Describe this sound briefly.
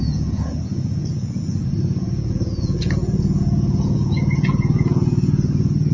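Outdoor ambience.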